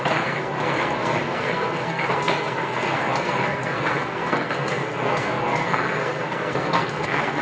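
4-bolt mini mustard oil expeller running while pressing seed, oil draining from its barrel cage. A steady mechanical rumble with irregular clicks and rattles.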